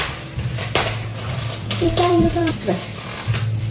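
Plastic wrapping on a block of dry floral foam crinkling as it is handled, with a couple of sharp crackles in the first second. A child's voice speaks briefly about halfway through.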